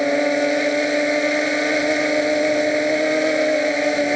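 Quadcopter's electric motors and propellers buzzing steadily in flight, heard from its onboard camera, a constant pitched hum.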